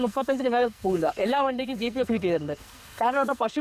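Speech: a person talking in short phrases with brief pauses, and no other sound standing out.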